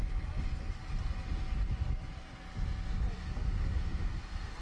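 Airport apron noise beside a parked Boeing 737: a heavy, unsteady low rumble with a thin whine held on one note.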